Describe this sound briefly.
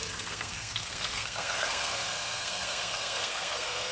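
Soaked, drained rice sizzling as it is spooned into hot oil in a karahi: a steady frying hiss that starts suddenly as the first rice goes in.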